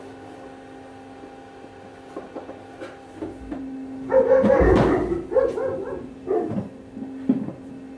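Dogs barking: a loud flurry of barks about halfway through, then a couple of single barks. The owner thinks they are most likely barking at the local fox.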